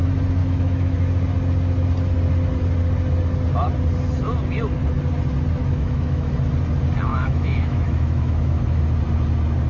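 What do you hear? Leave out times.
Heavy truck's diesel engine and road noise heard inside the cab while cruising at highway speed.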